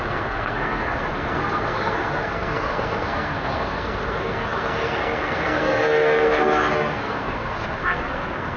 Busan Museum of Modern Art 1